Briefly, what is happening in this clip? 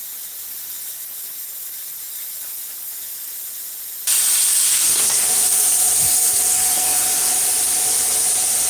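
Stel P80 plasma cutter, set to 70 A, cutting through a 20 mm iron plate: a steady hiss of the plasma arc and air jet.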